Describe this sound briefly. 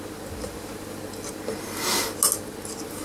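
Small metallic clicks and a brief scrape as the dial-cord tension spring is unhooked from a valve radio's plastic tuning drum.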